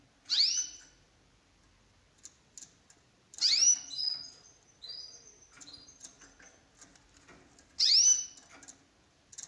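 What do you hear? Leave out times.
Domestic canaries calling and chirping.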